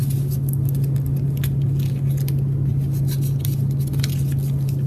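Origami paper being handled and folded: short crisp rustles and crinkles as the sheet is creased by hand, over a steady low hum.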